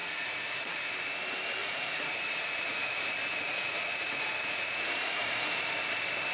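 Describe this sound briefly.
Portable band saw (Porta-Band) running with a steady high motor whine while its blade cuts hinge-knuckle slots in steel flat bar; a rasping cutting noise comes and goes.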